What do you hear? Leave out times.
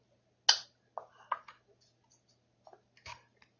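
Toddler sipping a smoothie from a plastic cup.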